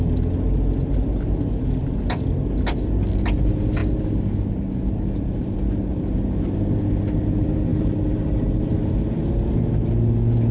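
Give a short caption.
A car driving: steady low engine and road rumble.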